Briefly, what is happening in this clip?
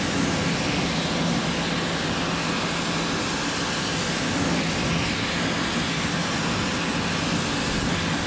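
Pressure washer running steadily, its fan jet spraying an alloy wheel to rinse off wheel cleaner.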